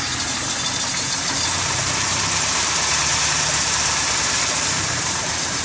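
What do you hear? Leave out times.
MTZ-52 tractor's four-cylinder diesel engine idling steadily.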